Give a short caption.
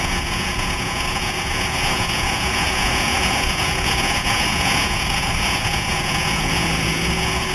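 Motorcycle riding at road speed, heard from a helmet-mounted camera: steady wind rush over the microphone with the bike's engine running underneath, its pitch drifting a little with the throttle.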